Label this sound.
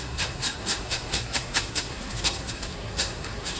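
stamp block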